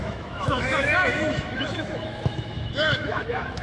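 Footballers shouting short calls to one another, with two sharp thuds of a football being kicked, once under a second in and again past halfway.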